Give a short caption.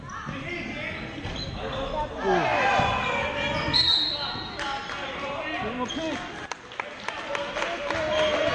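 A basketball dribbling and bouncing on a hardwood gym floor during play, with spectators talking and calling out over it, echoing in a large gym.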